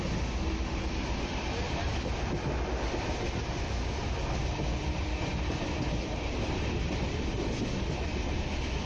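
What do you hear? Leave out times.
Passenger train running at speed, heard from inside a coach at an open door or window: a steady rumble and clatter of the wheels on the rails.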